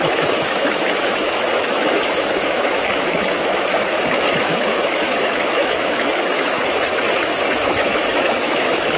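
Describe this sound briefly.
Shallow river riffles rushing steadily over rocks.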